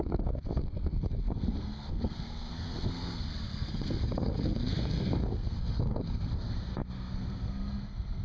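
1978 Honda CB550 K3's air-cooled inline-four engine running as the motorcycle rides slowly past, its note rising and falling around the middle. Wind buffets the microphone throughout.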